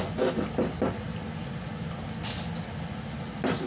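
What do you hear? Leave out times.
Chili garlic oil bubbling in a steel pot, with scattered clinks and knocks against the pot.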